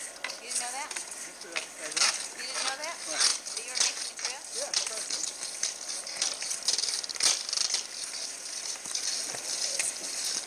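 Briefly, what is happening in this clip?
Indistinct voices talking some way off, over a run of crisp crunching and scraping of snow under skis and boots.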